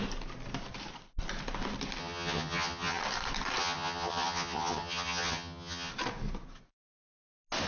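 Hands opening a cardboard trading-card box and handling the plastic-wrapped card packs inside: a steady run of crinkling, rustling and small clicks and taps. The sound drops out for a moment about a second in and cuts out completely near the end.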